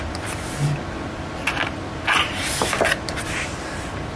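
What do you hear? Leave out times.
Paper pages of an album photobook being turned and handled, in two short rustles.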